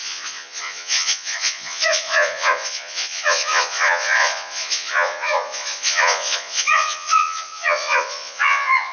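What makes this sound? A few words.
dog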